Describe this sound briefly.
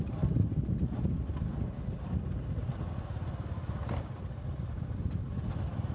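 Small motorcycle riding along a dirt track: its engine runs steadily under a heavy, low, rumbling noise, with a few brief knocks.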